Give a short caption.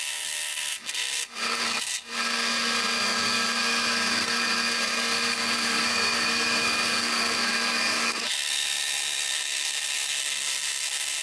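Handheld power driver running bolts on a tractor's front planetary hub.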